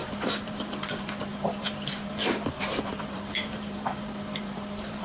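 A person slurping and chewing noodles, a string of short irregular wet sounds, over a faint steady hum.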